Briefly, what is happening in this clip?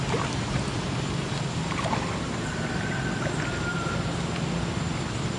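Steady background noise with a low hum and a few faint clicks.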